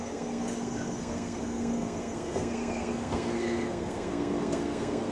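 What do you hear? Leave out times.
Electric train pulling out of the platform and passing close by: a low motor hum that rises in pitch as it gathers speed, over the rumble of the cars, with wheels clacking over rail joints and squealing.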